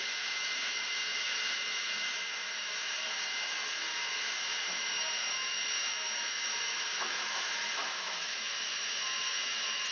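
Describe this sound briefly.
Bridgeport Torq-Cut TC4G CNC vertical machining center running, a steady high-pitched whine over a hiss of machine noise.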